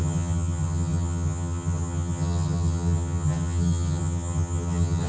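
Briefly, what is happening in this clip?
Insects droning steadily over a faint low hum.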